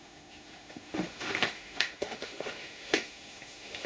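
Handling noise from a cross-stitch piece and its project materials being moved about: rustling and scraping, with a few sharp clicks about two and three seconds in.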